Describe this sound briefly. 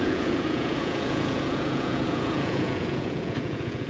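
Husqvarna Svartpilen 401 single-cylinder engine running under way, its pitch rising and falling with throttle and gear changes, over wind rush on the helmet microphone.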